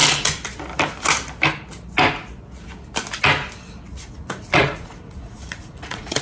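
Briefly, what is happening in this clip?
Tarot deck being shuffled by hand.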